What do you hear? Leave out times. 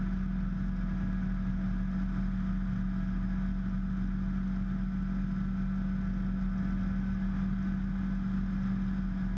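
Rotax 912UL four-cylinder four-stroke engine and propeller of a Drifter ultralight droning steadily in flight.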